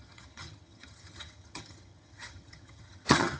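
Kitchen knife slicing through a large apple: a few faint crunching strokes, then a much louder knock about three seconds in.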